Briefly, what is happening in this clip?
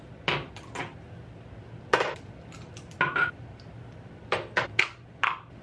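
Plastic skincare bottles and containers being handled: an irregular run of short clicks, taps and knocks as caps are opened and closed and bottles are picked up and set down. A low steady hum runs underneath.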